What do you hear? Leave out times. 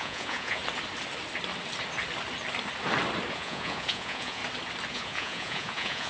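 Steady heavy rain falling on mud, puddles and hard surfaces.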